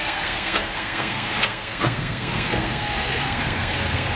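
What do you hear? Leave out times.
Wravor log band saw running and cutting lengthwise through a log: a steady hiss over a constant hum.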